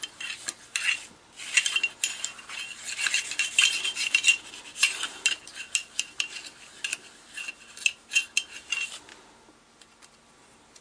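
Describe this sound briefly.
A metal cleaning rod with a solvent-soaked swab being worked back and forth through the bore of a Ramset powder-actuated nail gun's barrel, with quick, irregular metallic clattering, scraping and clinks.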